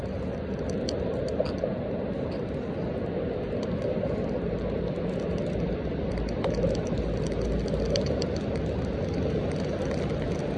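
Light rain pattering on a rain jacket right by the microphone: many small, irregular taps over a steady low rushing noise.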